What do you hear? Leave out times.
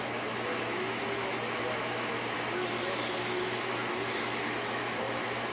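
Galaxy Saturn base radio's speaker giving a steady hiss of receiver static, broken by two stretches of voices coming in over the air.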